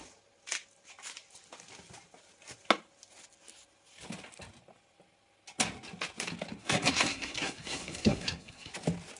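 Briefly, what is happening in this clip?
Guinea pigs moving and feeding in their cage.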